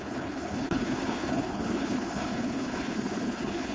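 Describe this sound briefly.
Helicopter running on the ground with its rotor turning, giving a steady, loud engine and rotor noise.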